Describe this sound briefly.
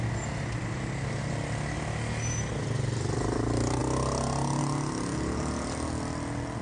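A motor vehicle engine running steadily at idle, a low, even hum.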